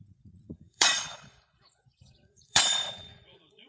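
Two loud metallic clangs about a second and three-quarters apart, each ringing out briefly with a bright tone, like struck steel.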